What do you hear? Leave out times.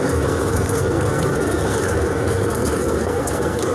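Steady low roar of the gas burner under a heavy steel wok.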